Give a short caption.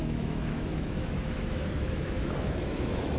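Street traffic in the rain: a steady hiss of tyres on wet road and rain.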